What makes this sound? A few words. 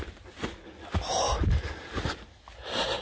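footsteps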